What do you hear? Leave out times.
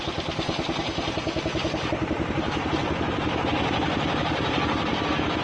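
Engine driving an assembled circular saw rig, running steadily with a fast, even beat.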